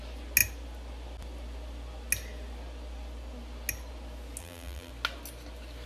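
A person eating: five or so sharp little clicks and smacks of fork and mouth, spaced a second or more apart, over a steady low hum.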